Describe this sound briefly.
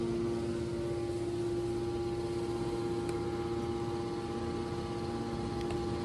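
Hydraulic metal baler's power unit, an electric motor driving its hydraulic pumps, running with a steady hum of several even tones.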